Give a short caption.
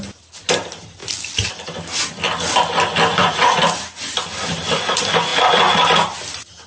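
Chrome escutcheon plates and angle stop valves being fitted by hand onto copper stub-out pipes: scattered metal clicks and knocks.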